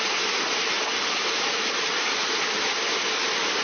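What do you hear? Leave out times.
Steady rushing and splashing of a small waterfall spilling over rocks.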